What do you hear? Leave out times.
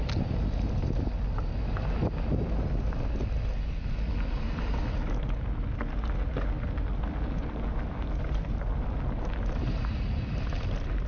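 Wind buffeting the microphone of a camera riding along on a mountain bike, a loud steady rumble, with the rattle and small knocks of the bike running over rough trail.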